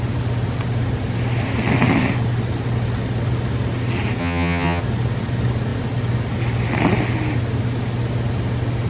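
Sleeping domestic cat snoring: a short, breathy snore on each breath, about every two and a half seconds, three in all, over a steady low hum.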